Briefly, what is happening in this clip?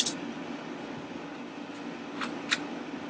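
A few short, sharp plastic clicks as a TI-84 calculator's plastic case and a plastic pry tool are handled.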